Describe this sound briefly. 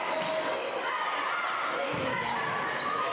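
Basketball game sounds in a large, echoing gym: players and spectators calling out over one another, with a ball bouncing on the hardwood floor now and then.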